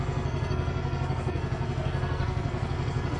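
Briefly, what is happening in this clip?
Engine of a small outrigger fishing boat (bangka) running steadily with a fast, even throb, pushing the boat along.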